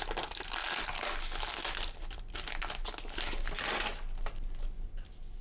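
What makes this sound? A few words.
card pack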